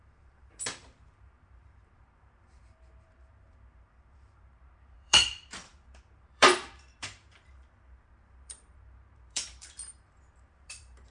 Field recording of the urban ecology collaborative project with John Grzinich organized by the Museum of Art in Lodz, S?awas and John experimenting with pieces of broken glass
4 April, 16:00